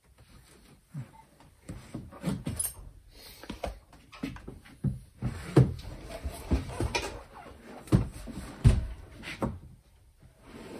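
Irregular knocks, clunks and rustling from a person shifting about and reaching into a boat's engine compartment, handling parts and tools. It starts after a second or so of quiet, and the heaviest thumps come about five and a half, eight and eight and a half seconds in.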